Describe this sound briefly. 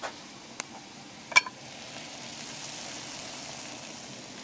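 Water heating toward the boil in a German aluminium mess tin on a Swedish army Trangia stove over a Trangia military alcohol burner.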